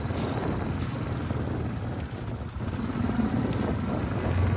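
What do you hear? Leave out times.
Wind buffeting the microphone in gusts, a heavy low rumble that swells and fades, while a herd of beef cattle is driven across pasture. One or two cows moo with a falling call.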